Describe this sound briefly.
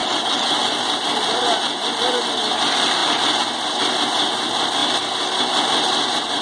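Groundnut stripping machine running steadily, a constant mechanical drone from its turning bar drum as peanut plants are held against it to strip off the pods.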